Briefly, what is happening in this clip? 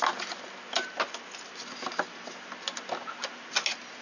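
Wooden knocks and rubbing as a glued block is pressed into a thin wooden cigar box.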